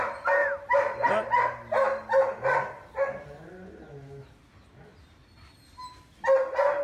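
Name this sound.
dog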